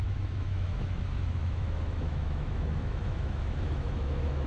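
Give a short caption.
Motorcycle engine running at road speed, heard from an onboard camera with heavy wind noise on the microphone.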